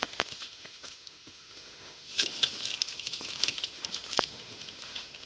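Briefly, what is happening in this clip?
Many live fish flapping and thrashing in shallow water in a metal basin, with quick wet slaps and splashes throughout.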